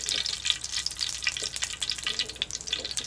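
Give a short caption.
Cooking oil poured into a hot wok, sizzling with many sharp crackles, the hiss slowly thinning out.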